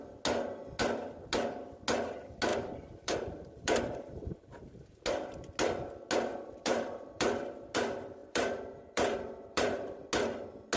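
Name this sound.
hammer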